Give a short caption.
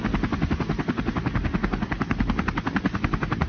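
Robinson R44 helicopter in flight, heard from inside the cabin: a steady fast chop of the rotor blades over the drone of the piston engine.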